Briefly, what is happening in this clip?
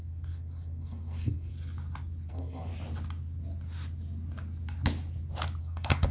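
Loose dry tobacco rustling and small plastic clicks as hands pack it into the chamber of a Gizeh Silver Tip Boy cigarette-filling machine.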